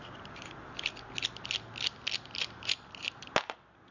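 Ratcheting screwdriver clicking in quick, uneven runs as it backs a small screw out of a knife handle, with a couple of sharper clicks near the end.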